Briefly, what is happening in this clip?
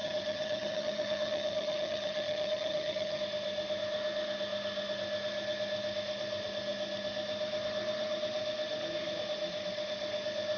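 Lego Technic electric motor and plastic gears turning an egg-painting turntable at a steady speed, giving a constant mechanical whine.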